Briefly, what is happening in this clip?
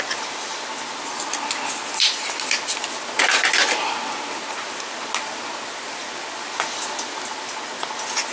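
Fingernails picking and scratching at the protective paper backing on a clear acrylic stamping block.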